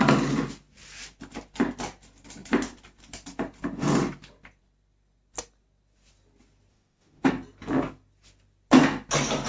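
Irregular scrabbling and clattering of a cat and a ferret playing on a tiled floor, in two spells with a quiet gap between.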